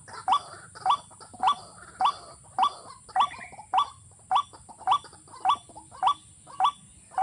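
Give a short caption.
White-breasted waterhen calling.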